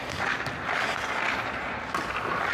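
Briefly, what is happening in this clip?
Skate blades scraping across rink ice.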